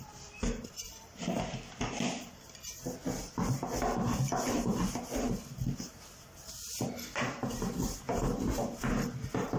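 Hands patting, folding and kneading a floured ball of yeast dough on a countertop: irregular soft thuds and rubbing.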